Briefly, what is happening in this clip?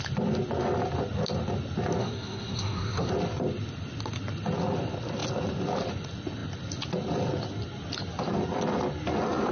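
A ladle stirring gelatin mixture in a metal pot, with scattered light clicks and scrapes against the pot.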